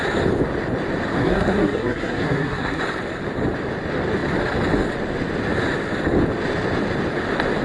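Wind rushing over the microphone of a skier's point-of-view camera during a fast slalom run, with skis scraping on the snow through the turns.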